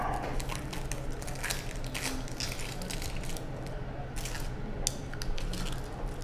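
Dry, papery onion skin being peeled off by hand, crinkling and tearing in many short, irregular faint crackles.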